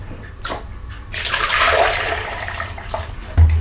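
Water pouring into a plastic dipper, filling it with a steady rush that starts about a second in and lasts about two seconds, followed by a short low thump near the end.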